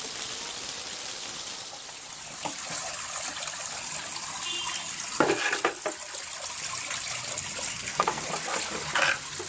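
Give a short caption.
Plywood boards knocking and scraping as they are handled and laid against each other on grass.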